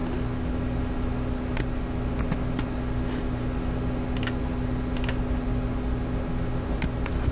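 About eight sharp clicks from a computer keyboard and mouse, scattered irregularly, over a steady electrical hum and hiss.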